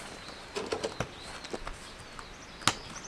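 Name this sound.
hammer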